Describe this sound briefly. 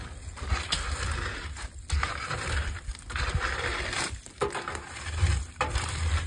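Hot embers being raked out of a clay bread oven with a long wooden pole: continuous scraping and crackling of coals tumbling onto the ground, with a recurring low rumble.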